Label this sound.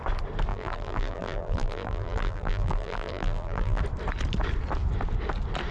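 footsteps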